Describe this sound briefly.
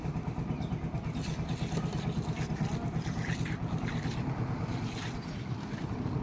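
Concrete mixer machine with bucket hoist, its engine running steadily with a fast low pulse, with scattered metallic knocks and clanks.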